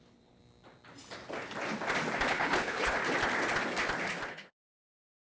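Audience applause that builds up about a second in, holds steady, and cuts off abruptly near the end.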